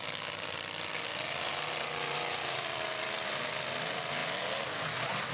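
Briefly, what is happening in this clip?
Several demolition derby cars' engines running and revving through open exhaust pipes, their pitch rising and falling as the drivers throttle up and back off, over a steady wash of noise.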